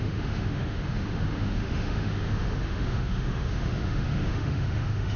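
Steady, loud low rumbling noise with a faint hum, unchanging throughout.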